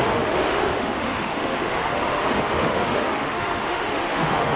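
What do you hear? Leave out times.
Small ocean waves breaking and washing up a sandy beach.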